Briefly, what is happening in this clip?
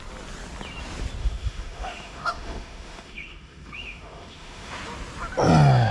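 Geese honking repeatedly in short, scattered calls.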